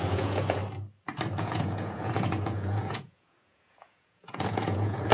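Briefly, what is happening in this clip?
Hornby Class 142 Pacer OO gauge model's motor and drive wheels running along the track with a rough mechanical buzz. It cuts out to silence several times and starts again, the stalling of a poor electrical pickup, with drive wheels that run rough.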